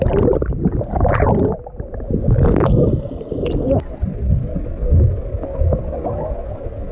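Muffled water sloshing and gurgling against a camera bobbing at the sea surface, with irregular splashes and a low rumble as the lens dips in and out of the water.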